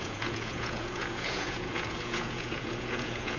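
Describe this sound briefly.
Model steam locomotive and its passenger cars running on layout track.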